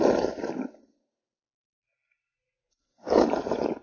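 Someone slurping thin rice porridge from the rim of a bowl: two slurps about a second long each, the first at the start and the second about three seconds in.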